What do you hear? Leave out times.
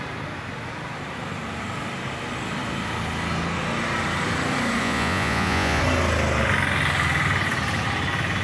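City street traffic: vehicle engines running and passing, with occasional horn toots.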